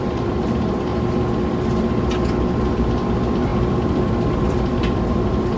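Steady background hum with a few faint crackles of crispy fried chicken being chewed and pulled apart by hand.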